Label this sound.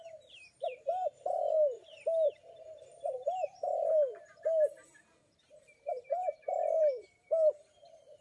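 dove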